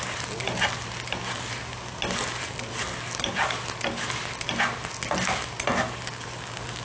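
Wooden chopsticks and a wooden spatula tapping and scraping a thin pancake around a nonstick frying pan, a few faint scattered clicks over a light hiss. The pancake is being rubbed and turned so that its layers separate.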